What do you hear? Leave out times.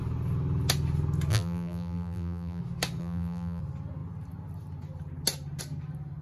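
A metal spatula scraping and clinking against a metal wok while stirring butter and garlic.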